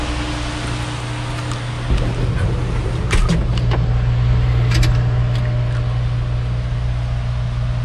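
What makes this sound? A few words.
mechanical hum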